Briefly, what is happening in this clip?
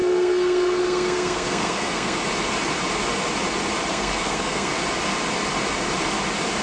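A 10 HP three-phase Lincoln electric motor spinning up a Spencer Orgoblo steel organ blower.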